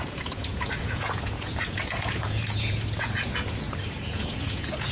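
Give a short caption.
Domestic ducks dabbling in a duckweed-covered water tank: bills working the surface with scattered small splashes, drips and clicks.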